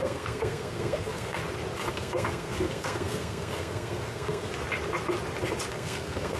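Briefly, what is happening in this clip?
Litter of border collie puppies nursing from their mother: faint wet suckling and smacking clicks with small squeaks, scattered irregularly.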